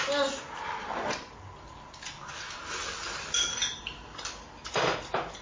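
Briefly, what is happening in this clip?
Spoons and chopsticks clinking against ceramic bowls while eating: a handful of sharp clinks.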